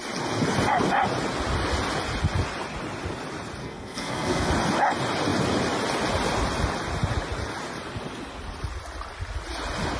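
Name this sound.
dog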